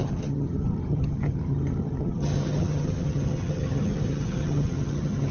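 Steady low rumble of wind on the microphone over a constant mechanical hum.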